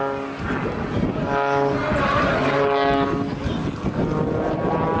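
Aerobatic biplane's piston engine and propeller droning overhead during a smoke-trailing manoeuvre. The note wavers in the first half, then rises steadily in pitch over the last couple of seconds.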